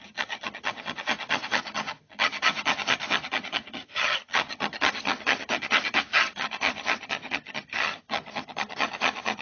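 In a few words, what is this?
scraper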